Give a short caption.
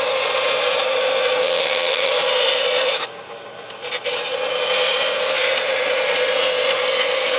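Metal-cutting bandsaw, set upright, cutting through a thin sheet of metal: a loud, steady, screechy cutting sound over the blade's hum.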